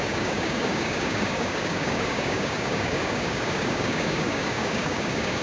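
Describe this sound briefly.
A river flowing: a steady, even rush of running water.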